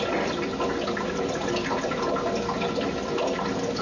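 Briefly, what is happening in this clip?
Steady sound of running, bubbling water, with frequent small clicks and splashes throughout.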